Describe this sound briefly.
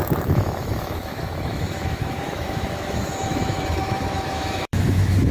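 Steady street-traffic noise from a busy city avenue: a low rumble and hiss of passing vehicles.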